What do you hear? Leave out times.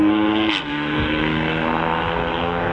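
Modified performance cars accelerating away one after another, their exhausts loud and the engine note climbing and dropping back at gear changes.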